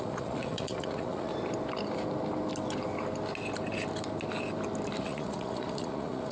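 A man chewing a mouthful of raw meat, with scattered small clicks of a horn spoon scraping inside a glass jar, over a steady low hum.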